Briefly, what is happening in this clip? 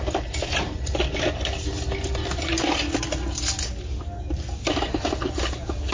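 Close handling noise.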